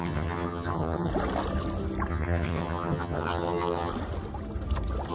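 Kayak paddles dipping and splashing in the water, with one sharp knock about halfway through.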